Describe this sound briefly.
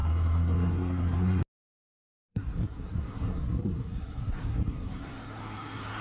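Four-wheel-drive engines revving up and down under load as the vehicles climb a soft sand dune track, the engine note rising and falling repeatedly.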